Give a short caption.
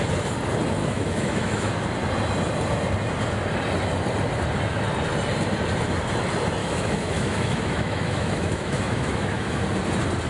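Double-stack intermodal freight cars rolling past at speed: a steady, loud rumble of steel wheels on the rails.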